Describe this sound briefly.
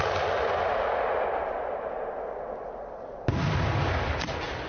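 Aerial firework shells bursting overhead.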